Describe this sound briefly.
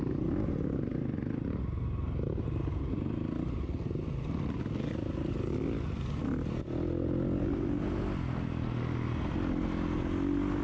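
Enduro motorcycle engine running hard off-road, its revs rising and falling continually with throttle and gear changes, with a clattering rattle alongside.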